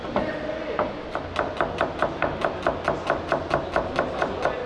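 Chef's knife slicing a small red onion on a plastic cutting board, the blade knocking the board with each cut: a few separate knocks at first, then a quick, even run of cuts, about five a second, from about a second in until near the end.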